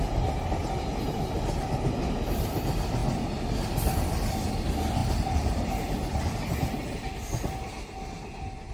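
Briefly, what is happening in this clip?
JR Freight EF66 electric locomotive, No. EF66-125, hauling a long train of container wagons past a level crossing.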